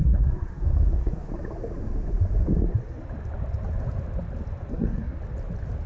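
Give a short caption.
Muffled sloshing and surging of shallow seawater heard through an underwater camera's housing.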